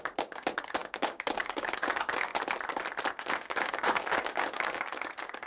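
Applause: many hands clapping steadily, cutting off suddenly near the end.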